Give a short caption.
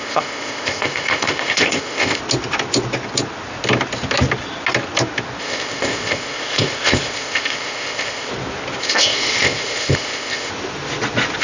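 Metal spanner clicking and clinking on a car battery's terminal bolt and clamp as the connection is worked.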